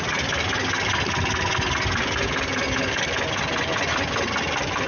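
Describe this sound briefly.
Mitsubishi Colt T120 petrol engine idling with an even ticking rhythm, its ignition timing freshly set by turning the distributor.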